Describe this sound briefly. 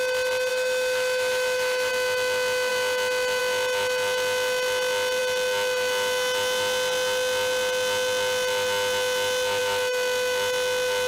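Align T-Rex 450 electric RC helicopter's motor and rotor drivetrain spooling up, heard from a camera mounted on the helicopter.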